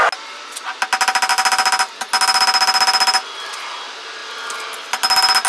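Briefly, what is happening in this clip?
Hammer blows on red-hot leaf spring steel on an anvil in rapid runs, the anvil ringing, with short lulls between the runs.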